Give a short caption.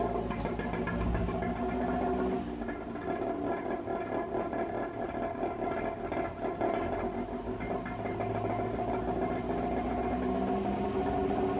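Old sedan's engine running steadily at idle, loud and even.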